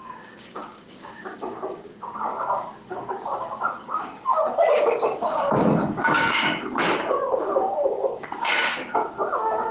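A flock of Aseel chickens clucking and calling as they feed, with a few sharp knocks in the middle that are the loudest sounds.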